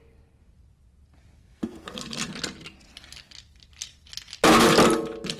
Sound effects > Objects / House appliances
ice cubes in metal sink
The sound of a handful of ice cubes being dropped into a metal sink in various ways
cube, sink, ice, metal